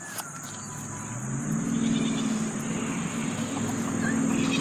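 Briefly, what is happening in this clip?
Crickets trilling steadily, with a few faint bird chirps.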